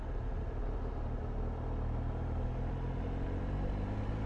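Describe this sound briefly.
Triumph Tiger Explorer 1200's three-cylinder engine heard from on board while riding slowly, revs repeatedly rising and easing off through gear changes.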